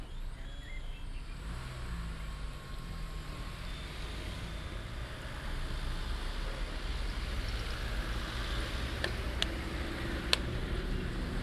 refrath, vürfelser kaule, bahnschranke - refrath, vürfelser kaule, bahnschranke, bahn 02
strassenverkehr mittags, schliessen der bahnschranken, abfahrt der bahn, öfnnen der bahnschranken, verkehr
soundmap nrw - social ambiences - sound in public spaces - in & outdoor nearfield recordings